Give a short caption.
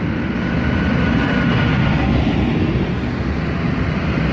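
Large modern farm tractors, New Holland and John Deere, driving past one after another, their diesel engines and big tyres getting louder as each one nears and passes, several times over.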